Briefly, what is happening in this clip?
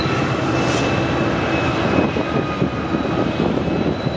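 Loaded coal hopper cars of a freight train rolling past on curved track: a steady rumble and clatter of steel wheels on rail.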